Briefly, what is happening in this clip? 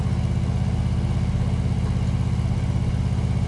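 Harley-Davidson touring motorcycle's V-twin engine running steadily while riding along, a low, even, pulsing drone.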